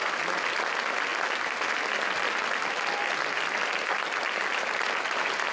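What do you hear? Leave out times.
Audience applauding.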